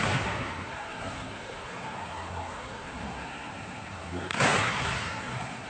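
Volleyball struck hard twice, about four and a half seconds apart: each a sharp smack that rings on in the echo of a large hall.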